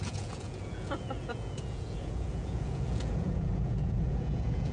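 Automatic tunnel car wash heard from inside the car: water jets spraying over the windshield and body, with a steady low rumble from the wash machinery that grows louder about three and a half seconds in.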